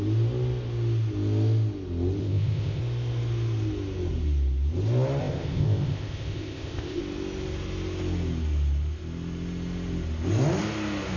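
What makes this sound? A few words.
car engine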